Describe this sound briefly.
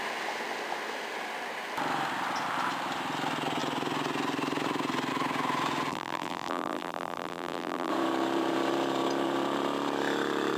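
Steady engine hum of a slow-moving motorcycle and other motor traffic, over general street noise.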